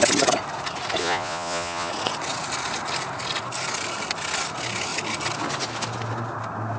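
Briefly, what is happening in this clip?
Small stiff nylon brush scrubbing gummed-up oil deposits off an aluminium IMRC intake port plate.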